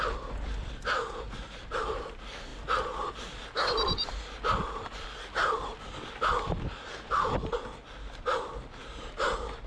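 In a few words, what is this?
breathing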